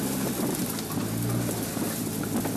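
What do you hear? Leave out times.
Open off-road vehicle's engine running steadily as it drives through tall grass, with a continuous rushing noise of wind and motion over it.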